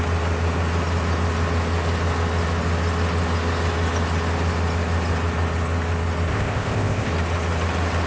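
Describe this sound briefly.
Kubota DR472 combine harvester's 72-horsepower diesel engine and machinery running steadily: a constant low hum with a few steady higher tones above it.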